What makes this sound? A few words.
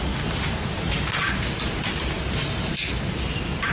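clicks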